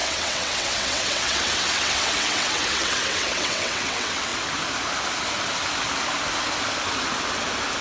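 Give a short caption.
Flowing stream water rushing over rocks: a steady, even hiss of running water with no distinct splashes.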